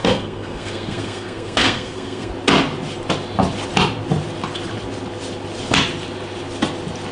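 About a dozen irregular knocks and taps on a kitchen work surface as bread dough is cut and divided into pieces, over a steady low hum.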